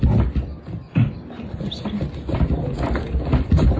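A knife cutting into the thick, spiky rind of a jackfruit: irregular crunching and scraping with a few sharp knocks, two of them close together near the end.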